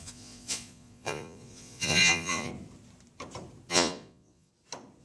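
Cast iron brake rotor being slid over the axle's wheel studs by hand: scattered clicks and scrapes, a short ringing metal clatter about two seconds in, and a sharp knock near four seconds.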